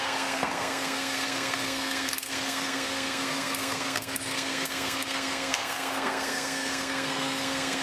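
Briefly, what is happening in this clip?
Automated wire spring-forming machine running, a steady hum under dense mechanical clatter.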